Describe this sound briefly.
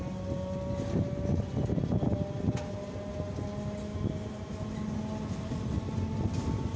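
Passenger train pulling out of a station and gathering speed: wheels rumbling and clacking over the rail joints, with a faint whine that rises slowly in pitch as it accelerates.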